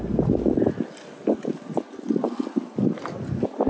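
Wind rumbling on the microphone for a moment, then soft, irregular footsteps and handling knocks as the camera is carried along the street.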